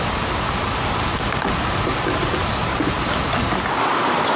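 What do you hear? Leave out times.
Steady high-pitched insect trilling over an even outdoor hiss, with three short chirps.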